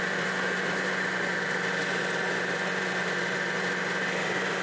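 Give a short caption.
Dodge van engine running with its air cleaner off, the intake noise loud through the open throttle body as water is sprayed into it to burn off carbon.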